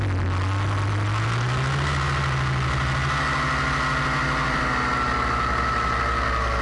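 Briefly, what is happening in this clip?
Paramotor engine and propeller running in flight, with the rush of air.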